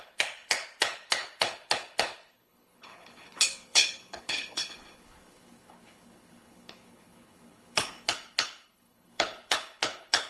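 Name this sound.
hammer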